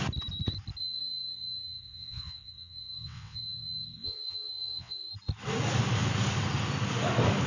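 Steady machine running noise that gives way, about half a second in, to a steady high-pitched tone lasting about five seconds, before the running noise returns.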